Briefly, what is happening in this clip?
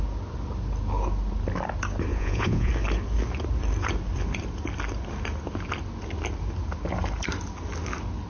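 A person biting into and chewing a small burger, with many short mouth clicks and smacks scattered throughout.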